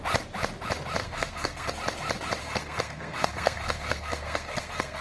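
APS ASR-110 airsoft electric rifle firing a rapid, even string of shots, about six a second, with a sharp click for each BB.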